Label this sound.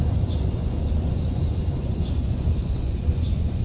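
insects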